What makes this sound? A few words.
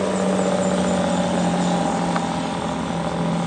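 truck engine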